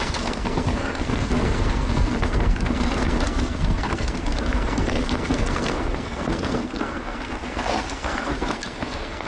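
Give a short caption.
A Giant Trance 3 full-suspension mountain bike riding a dirt forest trail, heard from a camera mounted on the rider: a continuous rush of tyre and wind noise, with many small clicks and rattles from the bike over the rough ground.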